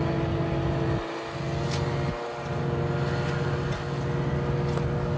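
Boat motor running steadily at speed, a constant drone over the rush of water and wind.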